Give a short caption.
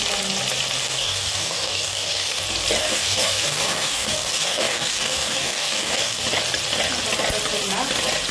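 Freshly added chopped shallots sizzling loudly in hot oil in an earthen pot, a steady frying hiss, while a steel spoon stirs them, with small clicks here and there.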